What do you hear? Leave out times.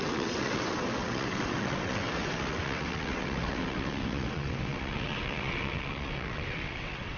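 Airbus A320 twin jet engines at takeoff thrust during the takeoff roll and climb-out.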